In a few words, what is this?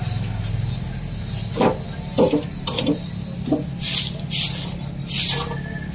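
garden tool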